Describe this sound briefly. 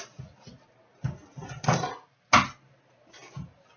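Hands opening a cardboard box of sealed trading-card packs and handling the packs on a glass counter: irregular rustles, crinkles and sharp light taps.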